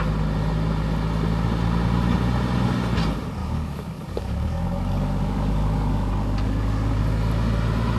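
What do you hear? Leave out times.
JCB backhoe loader's diesel engine working under load as the front bucket pushes spoil along the road.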